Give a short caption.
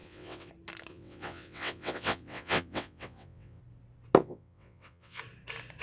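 A foil drink sachet crinkled and emptied into a ceramic mug, with crackling and rustling in spells.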